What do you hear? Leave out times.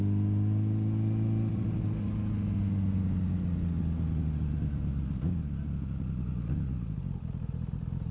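Motorcycle engine under way at a steady speed.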